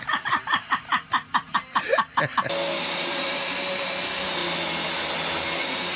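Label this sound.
vacuum cleaner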